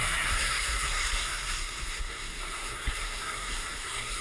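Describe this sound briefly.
Snowboard sliding and carving over groomed snow, a steady scraping hiss that swells louder in several turns.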